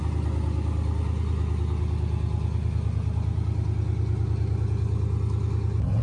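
Ford Bronco prerunner's engine idling steadily. Near the end the engine note steps up and begins to rise as it revs.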